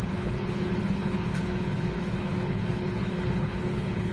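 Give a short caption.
Airbus A320neo cabin noise from a seat over the wing with the engines at taxi idle: a steady low rumble with a few even hum tones running through it, unchanging throughout.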